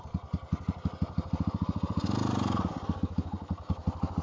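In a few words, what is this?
motorcycle engine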